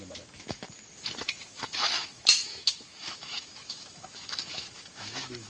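A single sharp crack about two seconds in, the loudest thing here, with a weaker one just after. Scattered light clicks and a low voice fill the rest.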